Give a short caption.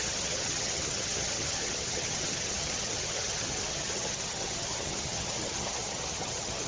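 Fast, muddy creek water rushing and churning over rocks in a loud, steady rush.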